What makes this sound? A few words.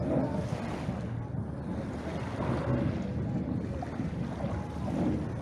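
sea waves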